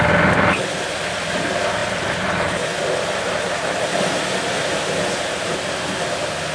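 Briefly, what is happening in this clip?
Corn sheller driven by a small petrol engine, running and shelling corn: a steady engine hum mixed with the rushing rattle of the threshing drum.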